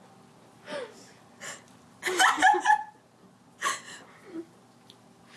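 People laughing and gasping in short bursts, the loudest about two seconds in.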